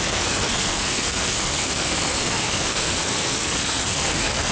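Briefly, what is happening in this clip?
Steady, loud rushing hiss of wind over a camera mounted under an aircraft's wing in flight.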